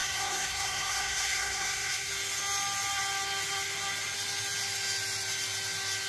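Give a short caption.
Small high-speed electric rotary tool running steadily with a high hum.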